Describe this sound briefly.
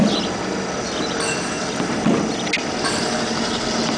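Home-built tennis ball machine launching balls fed into it by hand.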